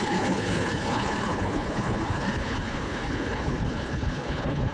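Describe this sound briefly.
Airbus A321neo's twin turbofan engines spooling up to take-off power.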